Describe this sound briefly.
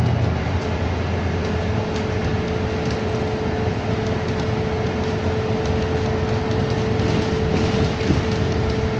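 Interior running noise of a moving bus: a steady drone with a faint whine that drifts slightly in pitch, a low rumble that swells and eases off, and a few brief rattles.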